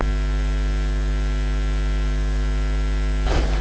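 Steady electrical mains hum, a low buzz with many evenly spaced overtones, with one short knock just after the start.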